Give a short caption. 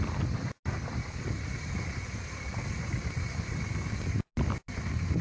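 Wind rumbling and buffeting on a phone's microphone, a steady low rush.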